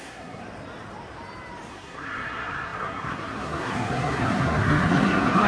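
Amusement ride in motion: a short hiss of air just after the start, then a low rumble that grows steadily louder through the last few seconds, with riders shrieking over it.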